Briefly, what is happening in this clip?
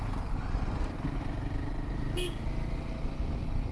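Royal Enfield Himalayan 450's single-cylinder engine running as the bike crawls through dense city traffic.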